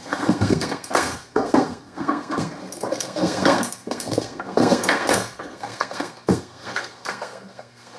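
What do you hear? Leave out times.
Parts being pulled out of a cardboard box by hand: a plastic tank, a hose and a power cord rustling, scraping and knocking against the cardboard and the pressure washer's plastic body in uneven bursts.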